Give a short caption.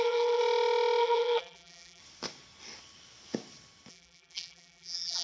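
Telephone ringback tone from a phone on speaker.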